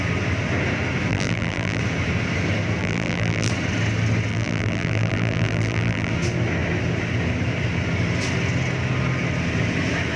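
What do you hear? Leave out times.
Passenger train pulling away, heard from inside a coach's closed vestibule.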